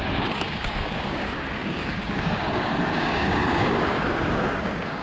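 Sea waves washing onto the shore, swelling louder about three seconds in, with wind rumbling on the microphone.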